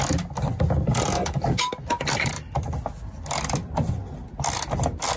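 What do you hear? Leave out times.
Socket ratchet clicking in uneven strokes with some metal clatter as a 15 mm fuel-tank strap bolt is run in.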